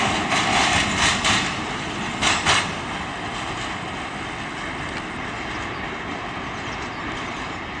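Freight train of open gondola wagons rolling away on the track: wheel clatter with repeated knocks over the first three seconds, then a steadier, quieter rumble as the train recedes.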